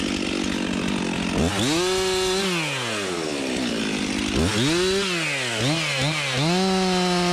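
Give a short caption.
Stihl MS 362 two-stroke chainsaw running at high revs, making a felling cut into the base of a standing dead tree. The engine note drops and climbs back a few times as the throttle is eased and opened again.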